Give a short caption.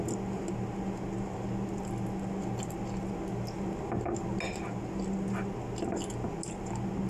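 Knife and fruit knocking and clinking against a ceramic bowl while fruit is peeled by hand.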